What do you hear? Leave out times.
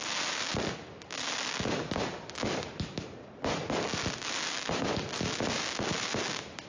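Aerial fireworks going off in quick succession.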